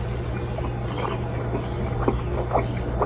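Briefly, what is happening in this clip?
A person biting into and chewing a grilled cheese sandwich: faint scattered mouth clicks.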